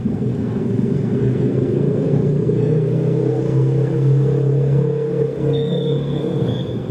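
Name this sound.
vehicle engine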